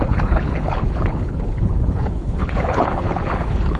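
Water splashing as a hooked fish thrashes at the surface beside a kayak and is scooped up in a landing net, over a steady low rumble of wind on the microphone.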